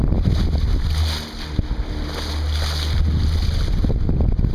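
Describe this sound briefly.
Wind buffeting the microphone over the rush of water along the hull of a sailboat under way.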